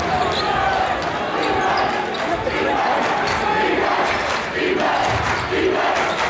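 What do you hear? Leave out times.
Crowd noise in a high school gym during a basketball game: many spectators talking and calling out, with a basketball being dribbled on the court.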